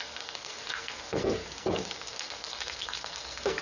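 Battered dandelion flowers deep-frying in oil, sizzling with many sharp little pops and spits: air trapped in the hollow dandelion stems bursts as it heats. A few louder knocks come about one and a half seconds in, near two seconds, and near the end.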